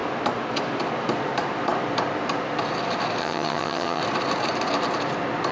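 Wooden pestle pounding toasted cumin and coriander seeds in a wooden mortar: repeated knocks, about three a second.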